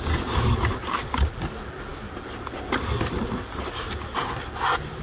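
Hands handling parts in a cardboard box lined with foam: scattered light rustles, clicks and knocks, with one louder sound near the end.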